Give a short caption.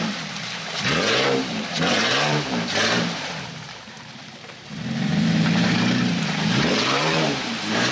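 Off-road SUV engines revving hard in repeated bursts.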